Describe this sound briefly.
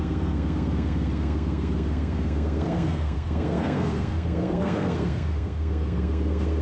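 Honda TRX450's single-cylinder four-stroke engine running.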